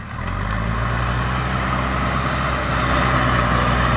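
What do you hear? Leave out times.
JCB 3DX backhoe loader's diesel engine running steadily under load while the front bucket pushes soil.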